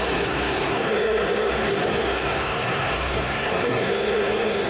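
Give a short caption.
Evolution magnetic drill boring through a thick steel bracket plate: the steady run of the drill motor with the grinding, chip-cutting noise of the bit in steel and a whine that comes and goes.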